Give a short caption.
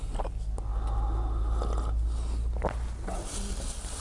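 Chewing and biting on a chocolate-coated pastry tube filled with curd.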